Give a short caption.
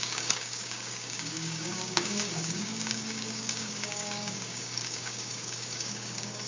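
Sizzling on the hot surface of a nonstick electric skillet as the wet pan is wiped down between dosas.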